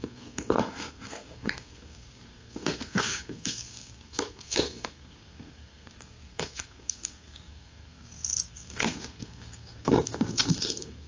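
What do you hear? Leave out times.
Fingernails picking and scratching at a paper barcode sticker on a hard plastic case, peeling it up in small tearing pulls, with scattered light clicks and taps and short pauses between.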